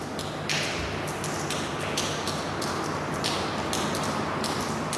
Water drops and moving objects.
Minidisc recording from 1999.
25 February, ~14:00